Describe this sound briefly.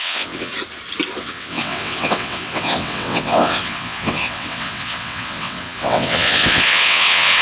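Onions and whole spices frying in mustard oil in a metal wok, with a metal spatula scraping and knocking as they are stirred.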